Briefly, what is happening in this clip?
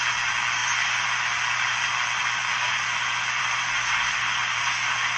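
Hallicrafters S-38 shortwave receiver putting out steady static hiss over a low hum as its tuning knob is turned between stations.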